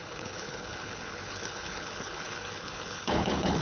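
A steady low hum, then about three seconds in a quick run of about four sharp metal knocks as a slotted metal spoon is knocked against the rim of a cooking pot to shake off rice.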